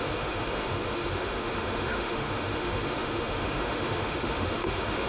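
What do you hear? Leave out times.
A steady mechanical hum with hiss, like a running fan, unchanging throughout.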